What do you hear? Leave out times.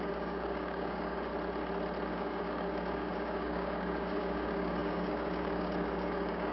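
A steady, unchanging machine-like hum made of several held tones, with no change in pitch or loudness.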